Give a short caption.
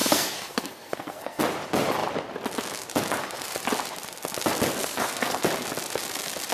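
New Year's fireworks going off all around: a dense, continuous run of bangs and crackling from rockets and firecrackers.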